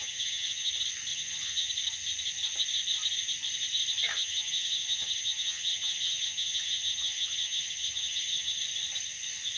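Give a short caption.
Night chorus of insects: a steady, rapidly pulsing high trill with a thinner continuous buzz above it.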